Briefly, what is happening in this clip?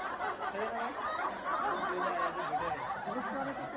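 Several people laughing and chattering at once, a dense overlapping mix of voices with no single clear speaker.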